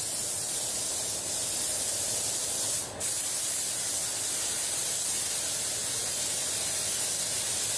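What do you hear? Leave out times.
HVLP paint spray gun hissing steadily as fast-dry clear coat is laid on a bumper at low pressure, about 1.7 bar with the gun fully open.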